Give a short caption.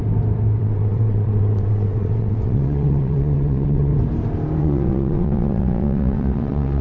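Engine of a stage 2 tuned, turbocharged Audi A3, heard from inside the cabin while driving under acceleration.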